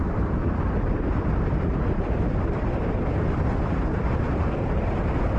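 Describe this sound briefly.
Steady road and wind noise from a car driving in traffic, an even rumble with no distinct events.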